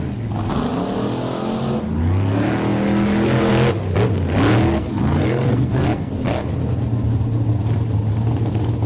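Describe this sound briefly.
Monster truck engines revving hard under racing load, their pitch climbing and dropping again and again as the trucks accelerate and back off.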